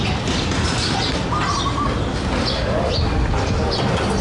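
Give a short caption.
Small birds chirping, short high calls repeated again and again, over a steady low rumble.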